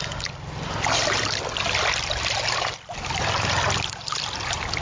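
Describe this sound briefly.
River water trickling and lapping, with scattered short knocks and rustles close to the microphone.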